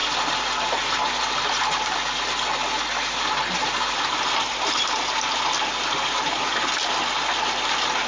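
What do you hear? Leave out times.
Steady rushing noise like running water, with scattered clicks and rustles.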